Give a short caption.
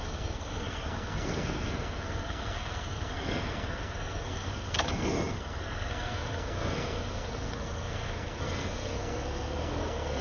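Motorcycle engines idling steadily.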